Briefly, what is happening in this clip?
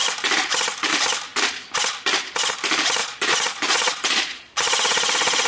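G&P M4 Stubby Killer airsoft electric rifle (AEG) firing BBs. It begins with quick clusters of rapid shots.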